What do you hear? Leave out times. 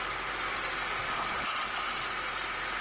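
Case IH Magnum 310 tractor's six-cylinder diesel engine running steadily, heard close to its exhaust stack.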